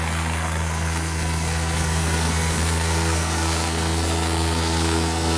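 Diesel tractor engine running hard at steady revs in a tractor tug-of-war, pouring black smoke under load, with a loud, even drone. The drone drops away sharply near the end.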